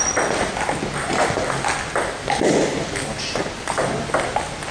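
Table tennis rally: the celluloid-type ball clicking off paddles and bouncing on the table in a quick irregular series, with one much louder knock about two and a half seconds in.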